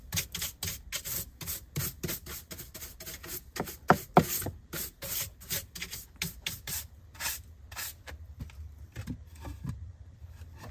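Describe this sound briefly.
Small hand brush sweeping a rough wooden plank bench.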